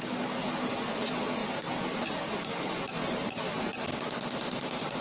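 Sharp metallic taps, about two a second, closing in a quick run of taps near the end, over a steady low hum.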